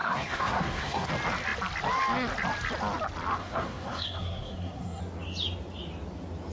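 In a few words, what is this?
goose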